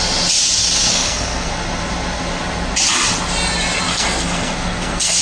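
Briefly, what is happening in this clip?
Steady low rumble of a Long Island Rail Road M7 electric railcar, heard from inside its small restroom, broken by several short hisses of air and a few sharp knocks and rattles.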